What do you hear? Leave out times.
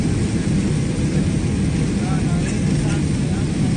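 Boeing 777-300ER's GE90 jet engines heard from inside the cabin, spooling up for takeoff.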